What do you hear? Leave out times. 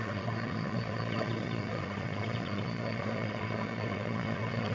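Steady outdoor background noise: a low rumble with a faint, high, steady buzz above it and a few faint ticks.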